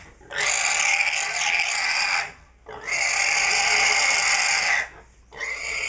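A pig screaming in distress as it is held down for slaughter: long, loud, shrill squeals of about two seconds each, broken by short pauses for breath, one ending just as another begins and two more following.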